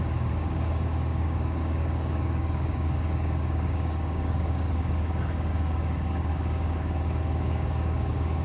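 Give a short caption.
Light single-engine piston airplane's engine and propeller running steadily at cruise power, a constant low hum.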